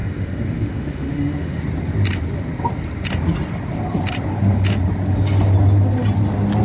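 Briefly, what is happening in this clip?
Duewag MGT6D low-floor tram running past close by: a steady low rumble from its running gear, with a few sharp clicks as the wheels cross the track.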